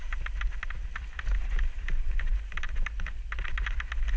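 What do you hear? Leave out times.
Mountain bike being ridden fast down a rough dirt singletrack, heard from the rider's helmet: a steady rush and rumble with constant rattling from the chain and bike over roots and stones. Now and then a sharp knock from a bigger hit.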